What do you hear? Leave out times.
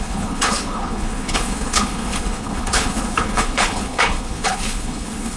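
Egg pancakes sizzling steadily on a flat-top griddle.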